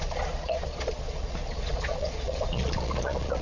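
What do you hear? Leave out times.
Tropical forest ambience.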